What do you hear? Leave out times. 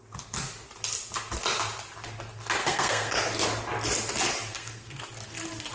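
Packaging being handled and opened by hand.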